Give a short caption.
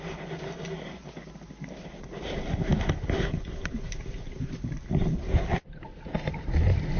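Muffled underwater sound picked up through a GoPro's waterproof housing.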